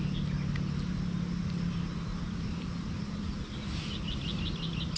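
Outdoor background of a steady low hum, with a short rapid trill of a bird about four seconds in and a sharp click near the end.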